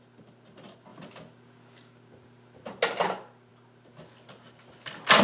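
Cardboard box being handled and its flaps pushed open, with two loud rustling scrapes about three and five seconds in and light knocks between them. A low electrical hum runs underneath.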